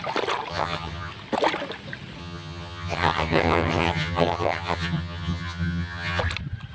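Muddy water sloshing and splashing as a hand stirs and gropes through it, with irregular splashes that get busier and louder about two and a half seconds in.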